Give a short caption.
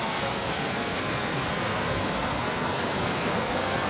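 Steady rush of water pouring and splashing in an indoor water-park pool area, with indistinct crowd voices mixed in.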